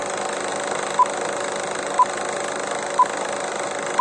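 Film countdown leader: a short, high beep once a second, three times, over a steady hiss of old film-soundtrack noise.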